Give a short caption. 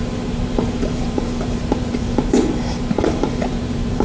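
Steady electrical hum and hiss of the recording, with a handful of soft, scattered clicks and taps.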